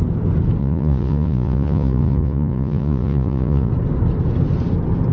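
Steady cabin noise of a car driving at highway speed in rain: tyres on the wet road and wind, with rain hitting the windshield.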